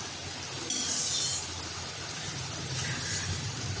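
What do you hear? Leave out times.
Metal spoon clinking and scraping against a large metal cooking pot as boiled chickpeas are stirred into frying masala, over a faint steady sizzle.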